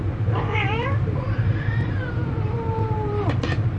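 Domestic cat meowing: a short wavering meow, then one long drawn-out meow that slowly falls in pitch, followed by a couple of sharp clicks.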